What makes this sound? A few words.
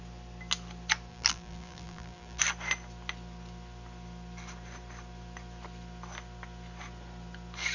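metal parts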